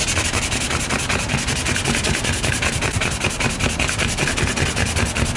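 320-grit sandpaper rubbed by hand over dried spot putty on an alloy wheel's lip, in quick, even back-and-forth strokes, several a second. The sanding smooths and feathers out the filler.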